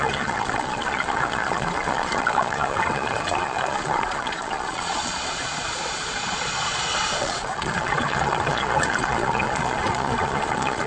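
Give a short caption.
Underwater reef sound picked up through a diving camera's housing.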